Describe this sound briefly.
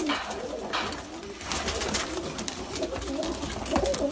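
A loft full of young high-flyer pigeons cooing, many overlapping calls at once, with scattered wing flaps and scuffles.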